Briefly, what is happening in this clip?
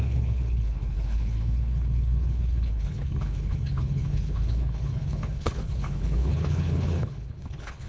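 Ford 460 big-block V8 of an old Ford 4x4 truck running at a slow crawl over rocks: a steady low engine rumble.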